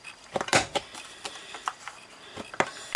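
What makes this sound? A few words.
corner punch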